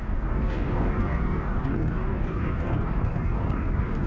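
Yamaha MT-03 motorcycle riding at highway speed: a steady, loud rush of wind on the microphone over the engine and road noise.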